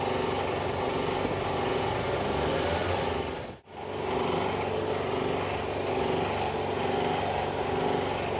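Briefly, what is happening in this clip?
Steady machine noise, like a small motor running, with a constant hum of several fixed tones.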